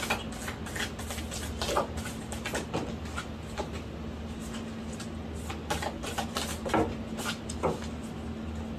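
A deck of tarot-size oracle cards being shuffled by hand: soft riffling and flicking with scattered light clicks, and a few sharper taps, the loudest about six and a half seconds in.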